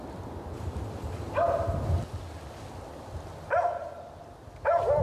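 Kemmer Cur squirrel dog barking three times, a second or two apart, each bark short and sharp.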